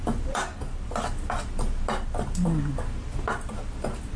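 Kitchen utensils tapping and clinking against dishes while a dipping sauce is being made: about eight sharp, irregularly spaced knocks.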